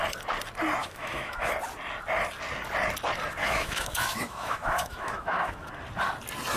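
A person's heavy, ragged breathing in repeated gasps, about two a second.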